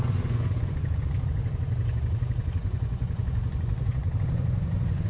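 ATV engine running steadily, its pitch rising slightly about four and a half seconds in.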